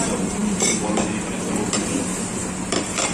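Metal forks and plates being set down on a table: a handful of light clinks, with a steady low hum underneath.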